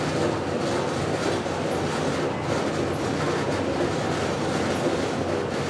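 A loud, steady mechanical rumble with a fine rattle running through it, unchanging throughout.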